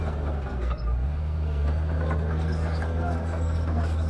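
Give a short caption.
Diesel engine of heavy earthmoving machinery running steadily with a low droning hum.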